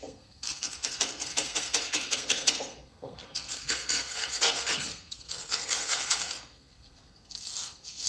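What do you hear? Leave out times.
A toothbrush scrubbing fast back and forth over a small painted model part, wearing the wet top coat away to expose the metallic colour underneath.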